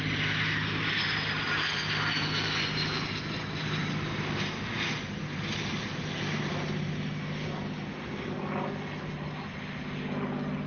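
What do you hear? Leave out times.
Dassault Falcon 900EX's three rear-mounted turbofan engines on approach and landing: a high whine that falls in pitch as the jet passes, over a steady low engine hum, as it touches down and rolls out.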